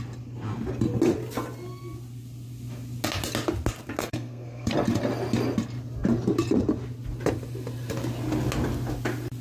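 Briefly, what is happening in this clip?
Popcorn kernels popping now and then in a lidded metal pan, sharp scattered pops, mixed with metal clatter of the pan and lid being handled.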